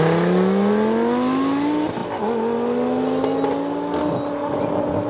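BMW M5 F90 and twin-turbo Lamborghini Gallardo accelerating hard away from the start line side by side. The engine note rises steadily, drops at an upshift about two seconds in, then climbs again while fading as the cars pull away.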